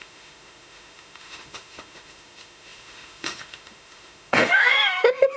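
A loud, high-pitched voice-like cry starts about four seconds in, wavering in pitch. It then breaks into a fast run of short pulses, several a second. Before it there are only faint soft taps.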